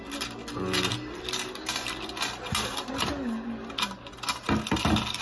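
Irregular clicking and rattling of small plastic objects handled on a table, such as Play-Doh tubs and lids, with a few louder knocks about four and a half seconds in.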